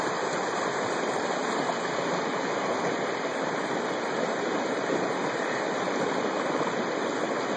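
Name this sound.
stream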